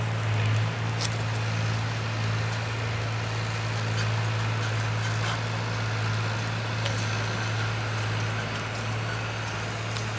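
A steady low hum that doesn't change, over a faint hiss, with a few light scattered clicks.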